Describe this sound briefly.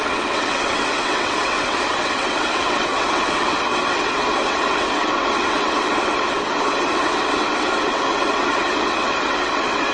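Coal train's hopper wagons rolling past at a steady speed: a continuous, even rolling noise with a cluster of steady high-pitched tones over it.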